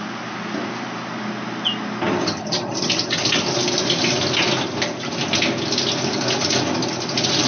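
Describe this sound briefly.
Kitchen tap running into a stainless steel sink while shellfish meat is rinsed by hand under the stream.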